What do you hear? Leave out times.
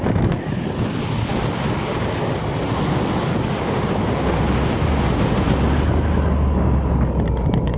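Wind rushing over the camera microphone on a moving motorcycle.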